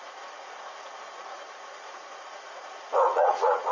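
A dog barking four times in quick succession near the end, over a steady faint hiss.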